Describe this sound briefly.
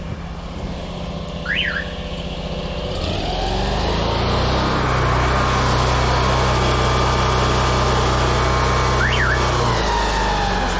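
Engine-driven high-pressure sewer jetter running.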